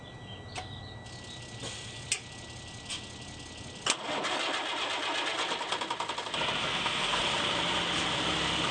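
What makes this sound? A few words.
truck engine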